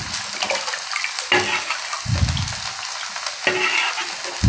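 Rava dosa frying on a dosa griddle over low flame, its oil giving a light, steady sizzle. A sharp click comes about one and a half seconds in, and soft low thumps come three times, roughly every two and a half seconds.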